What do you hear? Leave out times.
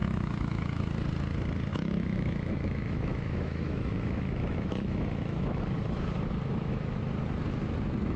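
Motorcycle engine running under way, mixed with wind noise, its pitch rising and falling with the throttle.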